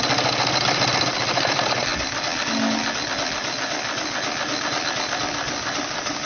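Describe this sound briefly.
Live-steam scale model Fowler Super BA ploughing engine running, with a fast, even clatter of exhaust beats and motion.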